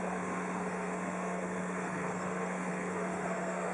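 Cessna light aircraft's engine and propeller drone heard from inside the cabin, steady and unchanging, with one constant low hum standing out.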